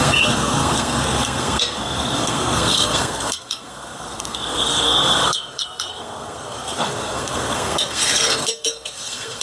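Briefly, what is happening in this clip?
Metal spatula working scrambled egg on a flat metal griddle.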